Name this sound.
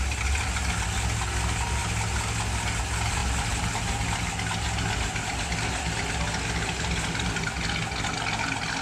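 car engine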